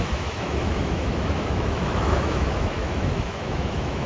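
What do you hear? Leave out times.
Ocean surf washing ashore in a steady breeze, with wind buffeting the microphone as a low rumble.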